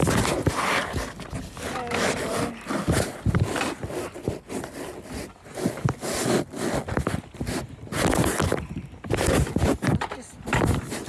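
Muffled handling noise from a phone carried inside a shopping bag: irregular rubbing and bumping of the bag against the microphone, with muffled voices at times.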